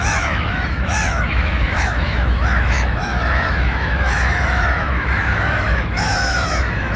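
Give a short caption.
Many black-headed gulls calling at once, harsh overlapping calls with no pause, over a steady low rumble.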